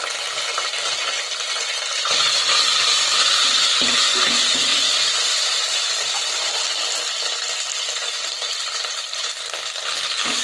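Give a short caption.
Hot oil sizzling steadily in an earthenware pot with spluttered mustard seeds and urad dal, as pieces of steamed rice dumpling are dropped in. Scattered short knocks and clinks come and go.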